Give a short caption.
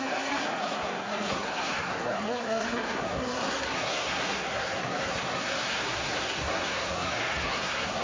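Two drift cars, a Nissan and a BMW, running in tandem: their engines rev up and down again and again at high rpm, with continuous tyre squeal and skidding.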